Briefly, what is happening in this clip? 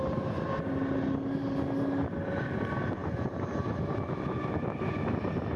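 Mumbai suburban electric local train running at speed, heard from the open coach doorway: a steady loud rush of wheels on rail and wind.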